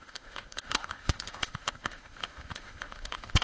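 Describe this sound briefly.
Handling noise from a camera strapped to a Jack Russell terrier as the dog moves through grass: dense rubbing and rustling with many sharp knocks from the camera jostling.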